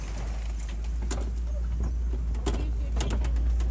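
Safari ride truck driving, a steady low rumble with scattered rattles and knocks from the vehicle.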